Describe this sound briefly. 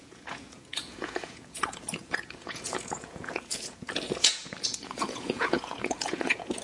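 Close-miked chewing of chewy candy: a constant stream of small wet clicks, smacks and squelches from the mouth.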